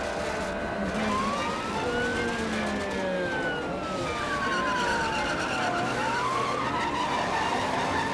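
A vehicle's motor whining over a steady rushing noise, its pitch rising and falling several times as it speeds up and slows down.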